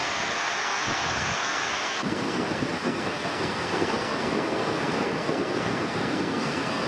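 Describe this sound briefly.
Steady rush of white-water river rapids on the James River.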